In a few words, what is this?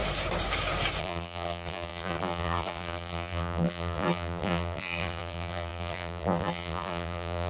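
stirring pot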